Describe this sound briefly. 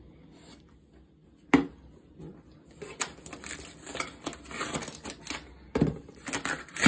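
A kitchen knife cutting and scraping through packing tape on a cardboard box.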